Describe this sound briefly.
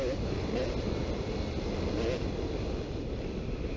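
Kawasaki KX250 dirt bike engine at racing speed, its pitch sweeping up and dropping back again and again as the throttle is opened and closed through the gears, over a steady low rush of wind and trail noise.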